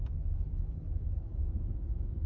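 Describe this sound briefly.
Inside a moving car on a rough gravel road.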